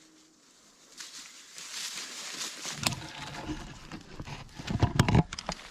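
Rustling and crackling of dry bare shrub branches, clothing and a plastic bag as a person moves and stands up among viburnum bushes, with sharp knocks and scrapes close to the microphone. It starts faint and grows louder from about a second in, loudest near the end.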